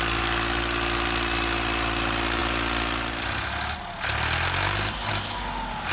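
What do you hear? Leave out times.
An engine idling steadily.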